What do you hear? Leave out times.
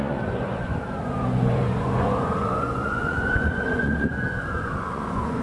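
A siren wailing.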